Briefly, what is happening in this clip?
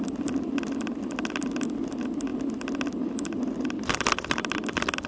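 Riding noise on a bicycle-mounted camera: steady wind rush on the microphone with tyre and road noise and frequent small rattles as the bike rolls over the pavement.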